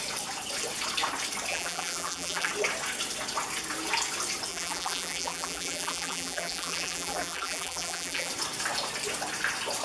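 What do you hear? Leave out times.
Rock-wall water fountain, with thin streams of water falling onto stones and splashing into a shallow pool: a steady trickling and splashing.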